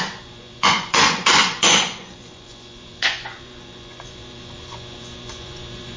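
Hammer striking a 15/16-inch deep-well socket used as a driver to seat a shaft seal into a starter's lever housing: six sharp metal taps in two quick groups, then one more ringing metal knock about three seconds in.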